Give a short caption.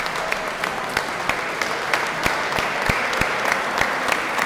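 Audience applauding steadily, with a few nearby hand claps standing out sharply among the rest.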